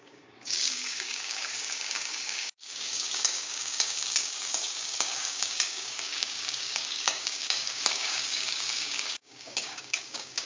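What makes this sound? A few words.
frying food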